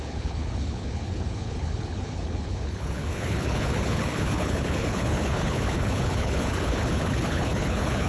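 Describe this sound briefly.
Steady rushing of a waterfall running high with post-blizzard snowmelt runoff below Waterport Dam, a dense even wash of water noise.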